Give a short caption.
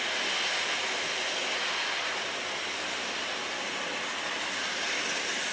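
Conrail diesel-hauled coal train, two locomotives leading a string of loaded hoppers, rolling toward the listener: a steady noise of engines and wheels on rail.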